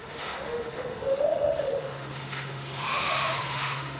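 A bird call: one low note that swells and fades over about a second and a half, over a steady low hum.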